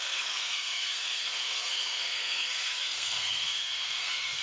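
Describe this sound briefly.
Angle grinder with a thin cutting disc cutting through the steel shell of an AC compressor: a steady loud grinding with a motor whine that drops in pitch while the disc is under load.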